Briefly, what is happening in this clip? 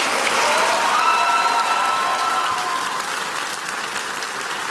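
Theatre audience applauding.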